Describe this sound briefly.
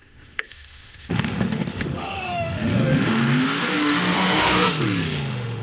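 Rail dragster engine running.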